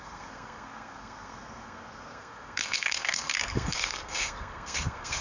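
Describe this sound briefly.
Aerosol spray can of varnish being shaken.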